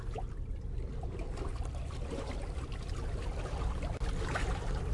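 Steady rushing, watery noise with a heavy low rumble and a scatter of small ticks.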